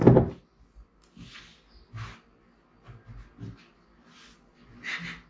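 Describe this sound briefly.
Handling noises of a DJI Mavic 3 Classic drone as its folding arms are opened and it is set down on a wooden table. It is a scatter of short knocks and rustles.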